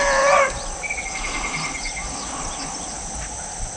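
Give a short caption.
Beagles baying, faint.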